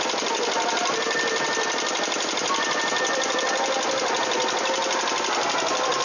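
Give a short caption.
Fast, unbroken beating of festival percussion, with voices calling over it.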